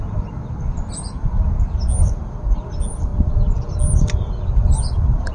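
Small birds chirping, short high chirps about once a second, over a steady low rumble.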